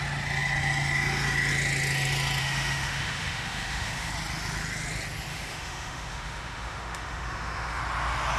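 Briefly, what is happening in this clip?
Passing road traffic: several vehicles go by one after another, each swelling and fading over a steady low rumble.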